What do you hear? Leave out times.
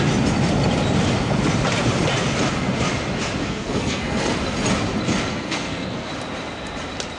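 Locomotive-hauled passenger coaches rolling past close by, a steady rumble of wheels on track.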